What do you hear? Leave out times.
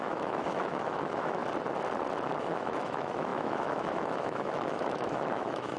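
Steady rush of wind over the microphone of a camera mounted on a bicycle's stem during a road descent on the bike.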